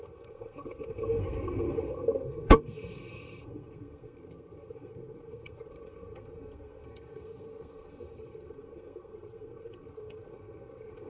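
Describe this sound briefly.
Scuba diver breathing through a regulator, heard underwater.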